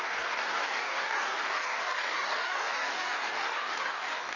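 Large audience applauding, a dense steady clatter of many hands that starts to die away near the end.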